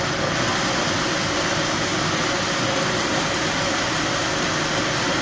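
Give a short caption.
Polypropylene tape and baler twine production line running: a steady, even machine noise with a constant mid-pitched hum from its motors and rollers drawing the plastic film.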